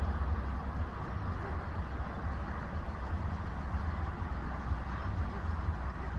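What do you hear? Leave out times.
Wind rumbling on the microphone.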